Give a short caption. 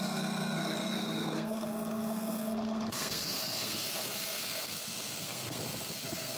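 Wood lathe running with a steady hum while a hand-held turning tool scrapes into the spinning wood, the rasping cut broken by brief gaps as the tool lifts off.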